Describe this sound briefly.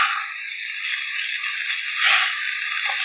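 Noodles and vegetables sizzling in hot oil in a wok as they are tossed and stirred with a spatula, with a few louder scraping strokes.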